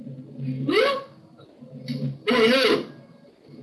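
Two short, high-pitched vocal calls: one about a second in that rises in pitch, and a longer one near three seconds in with a wavering pitch. A low, steady hum lies under both.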